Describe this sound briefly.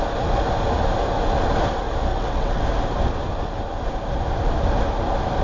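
A car driving along at a steady pace: continuous road and tyre noise with a low rumble, with no sudden events.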